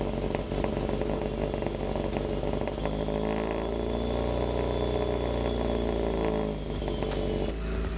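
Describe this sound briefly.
Subaru WRX STI's modified turbocharged flat-four idling just after a cold start, heard through its Cobb cat-back exhaust and custom V-band downpipe and crossover pipework.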